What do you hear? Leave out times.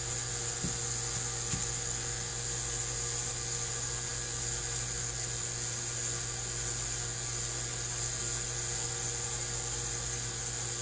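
A steady motorised hum with a high-pitched whine, unchanging in pitch and level, like a small electric motor running.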